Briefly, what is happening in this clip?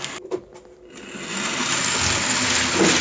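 Model trains running on a layout: a steady whirring of small electric motors and wheels on the track.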